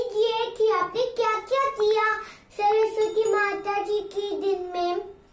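A young girl singing a short tune in two phrases, stepping between held notes and ending on a long held note.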